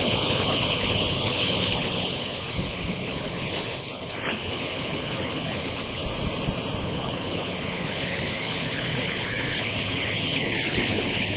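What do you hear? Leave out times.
Steady hissing noise over a low engine hum from a material handler excavator at work.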